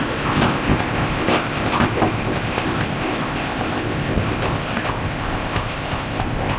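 Rain falling steadily, with irregular sharp ticks of drops landing close by.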